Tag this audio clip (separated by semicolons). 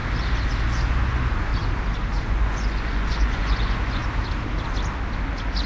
ambience; street; binaural; birds; city; street-noise; ambient; field-recording; traffic